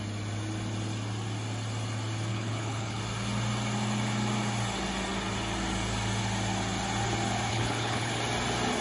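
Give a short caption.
Caterpillar D250E Series II articulated dump truck's six-cylinder diesel engine running steadily as the truck drives.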